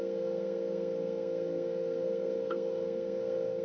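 A faint, steady hum made of a few held tones, with no change in pitch or loudness.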